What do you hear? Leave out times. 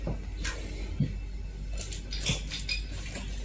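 A few scattered light clicks and knocks of small objects being picked up and handled, over a low steady hum.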